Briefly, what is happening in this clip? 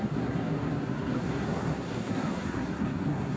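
Suspended roller coaster train running along its steel track overhead, a steady rolling rumble of wheels on rail as it passes.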